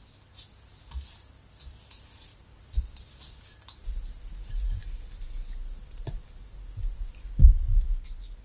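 A whisk and then a spatula work softened butter and brown sugar in a glass bowl. At first there are faint scattered clicks and taps. From about three and a half seconds in come heavier low thumps and knocks as the mixture is beaten, with the loudest knock near seven and a half seconds in.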